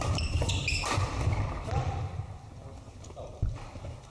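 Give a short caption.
Badminton rally.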